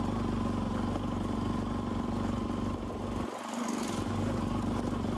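Motorcycle engine running steadily at low speed over a rough gravel track. About three and a half seconds in, the engine note briefly drops away for about half a second with a short hiss, then picks back up.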